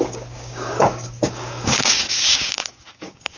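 Handling knocks and rustles as an old thick steel fender is set onto a mini bike's spoked wheel, with one sharp knock a little over half a second in, another about one and a half seconds in, and lighter clicks after.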